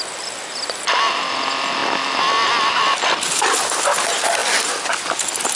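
A dog whining in one long, slightly wavering high note for about two seconds. This is followed by a run of irregular clicks, knocks and scuffles, one of them loud, as the dogs play at close range.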